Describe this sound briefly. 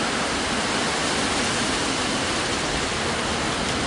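Heavy tropical downpour: rain pouring steadily in a dense, even rush of noise.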